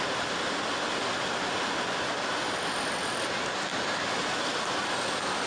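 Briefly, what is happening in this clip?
Waterfall: white water pouring over a rock ledge into a pool, a steady rushing noise.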